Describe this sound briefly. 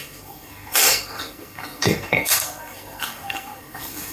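Close-miked eating sounds of fufu and bitter leaf soup eaten by hand: irregular wet smacks and clicks of the mouth and chewing.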